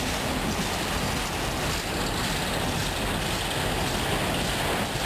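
Freight train passing close by: a CSX diesel locomotive and then autorack cars rolling past, with a steady rumble and the clatter of wheels on the rails.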